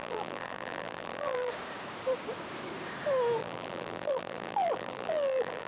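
Great Dane puppies whimpering: about ten short whines, each falling in pitch, coming closer together and louder toward the end.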